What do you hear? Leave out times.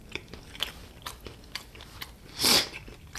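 Close-miked eating sounds: a person biting and chewing deep-fried Korean snacks (twigim) and tteokbokki rice cakes.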